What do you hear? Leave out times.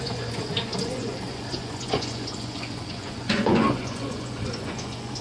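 Pastelillos deep-frying in oil in a cast-iron skillet.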